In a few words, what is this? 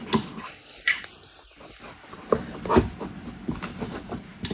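cooking pot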